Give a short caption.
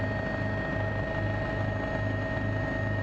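Tour helicopter in cruise flight heard from inside the cabin: a loud, steady drone of turbine engine and rotor, with constant high whining tones over a regular pulsing beat.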